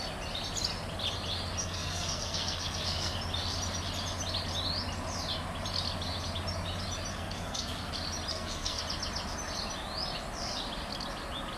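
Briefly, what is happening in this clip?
Many songbirds chirping and singing continuously in the trees.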